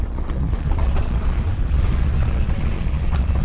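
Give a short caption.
Downhill mountain bike descending a rough dirt trail at speed: a steady heavy rumble of wind and tyres on loose dirt, with scattered sharp clicks and rattles from the bike.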